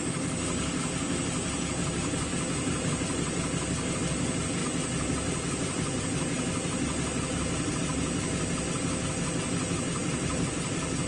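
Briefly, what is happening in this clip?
Indesit front-loading washing machine running with a steady hum as its drum turns slowly through thick suds. The machine is in a suds lock: the drum is full of foam.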